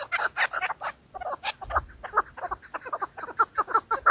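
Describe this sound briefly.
Several chukar partridges calling with fast, repeated chuk-chuk clucks.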